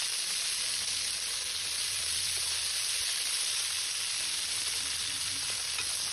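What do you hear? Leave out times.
Onions and garlic sizzling in hot oil in a wok, stirred with a metal spatula that clicks and scrapes against the pan.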